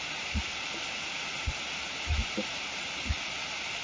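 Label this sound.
computer mouse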